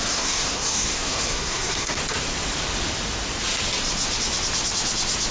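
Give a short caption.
A stylus tip scratching and tapping over the glass of a pen display during quick brush strokes.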